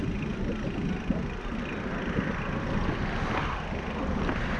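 Steady low rumble of wind on the microphone as a bicycle rolls along a brick-paved path.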